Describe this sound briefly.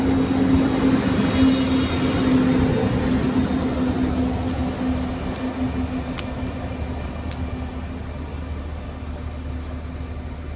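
Departing regional train: red double-deck coaches roll past with a steady noise of wheels on rails.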